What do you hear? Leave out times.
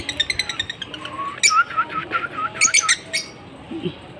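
Lovebirds chirping in quick, sharp bursts.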